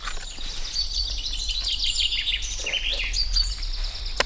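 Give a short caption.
Small birds chirping and singing outdoors.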